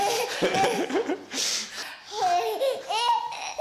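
A baby and an adult laughing together in several short bursts, the baby's laughs high-pitched.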